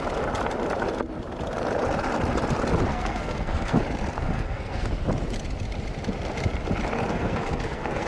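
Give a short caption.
Mountain bike rolling fast down a rough track strewn with loose stones: steady tyre rumble with dense rattling and clatter from the bike over the rocks.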